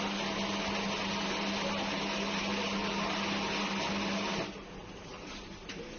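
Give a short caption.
Automatic espresso machine's built-in grinder grinding beans for a shot.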